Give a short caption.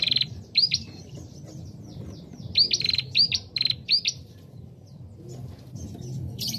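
Female prenjak calling.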